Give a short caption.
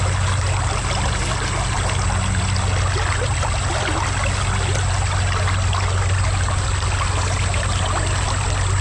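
Water running steadily in a spring-fed stream, an even rushing with a low steady rumble underneath.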